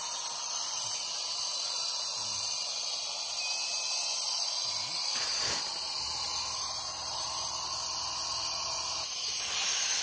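SMC ZL6 vacuum ejector running on 60 psi compressed air: a steady high hiss of air exhausting through the venturi as it pulls vacuum on the bellows suction cups holding the bag.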